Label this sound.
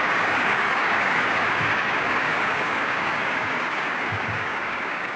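applause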